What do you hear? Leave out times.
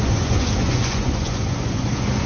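Scania OmniCity single-deck bus heard from inside the passenger cabin while under way: a steady diesel engine drone with road noise.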